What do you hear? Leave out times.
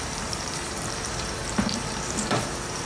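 Potato wedges and sliced onion sizzling steadily in hot oil in a nonstick pan, with a few sharp clicks as a spatula knocks against the pan while stirring.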